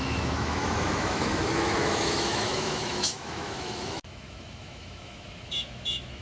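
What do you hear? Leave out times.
Heavy diesel trucks and a bus passing close by, with engines running and road traffic noise.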